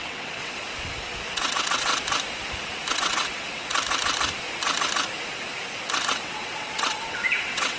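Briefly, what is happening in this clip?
Camera shutters firing in rapid bursts, over and over, with a few short high bird calls in between.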